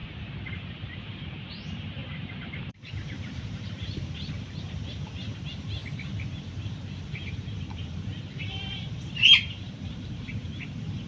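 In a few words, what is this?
bird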